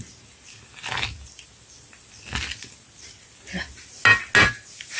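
A steel ladle scooping and pouring hot milk in an iron wok over a wood fire, with a few soft pours, then two sharp, loud clinks of the ladle against the pan a little past four seconds in and a lighter one near the end.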